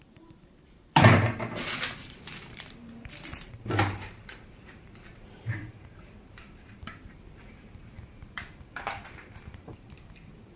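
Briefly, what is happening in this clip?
Plastic parts of a toy rifle being handled and assembled.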